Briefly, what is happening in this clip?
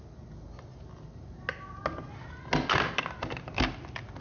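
Handling sounds of unboxing a small humidifier.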